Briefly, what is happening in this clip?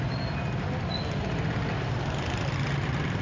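Busy street traffic: small engines run steadily in a dense rumble.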